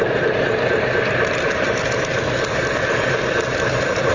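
O-gauge model trains running on the layout track: a steady rumble of the locomotive motors and wheels rolling on the rails.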